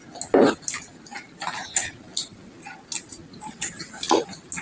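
Close-up chewing of crisp fried samosa pastry: a crunchy bite about half a second in, then scattered small clicks and crackles as it is chewed, with another stronger crunch near the end.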